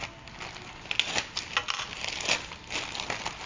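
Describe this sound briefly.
Plastic courier pouch crinkling and crackling as it is handled and opened by hand.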